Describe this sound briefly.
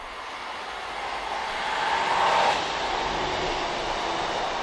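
A diesel multiple unit passenger train approaches, its engine and wheels on the rails growing steadily louder.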